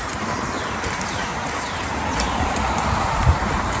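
Bicycle riding along a paved path: low rumble of the tyres with a repeated clicking knock from the bike, and one louder thump about three and a half seconds in.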